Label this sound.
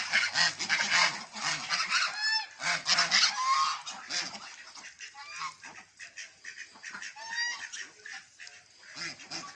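goose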